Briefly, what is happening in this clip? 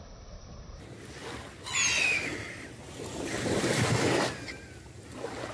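Gulls calling over a steady hiss of sea and wind.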